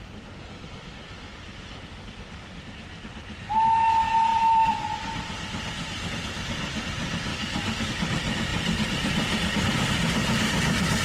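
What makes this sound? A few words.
steam locomotive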